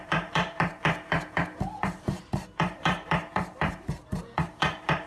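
Long kitchen knife chopping boiled beef on a wooden cutting board: a steady run of sharp knocks, about four a second, as the meat is minced fine.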